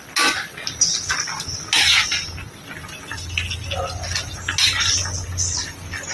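Metal ladle stirring and scraping in a steel wok of simmering curry, with three sharper clanks against the pan about half a second, two seconds and nearly five seconds in, and lighter scrapes and ticks between.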